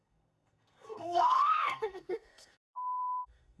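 A young man yells loudly, his voice rising in pitch, for about a second and a half, then a short steady beep of one pitch sounds about three seconds in, a censor bleep.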